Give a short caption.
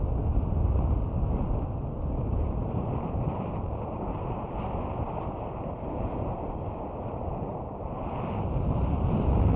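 Wind rushing over the microphone of a snowboarder's body-mounted camera during a downhill run, mixed with the snowboard sliding and scraping over snow.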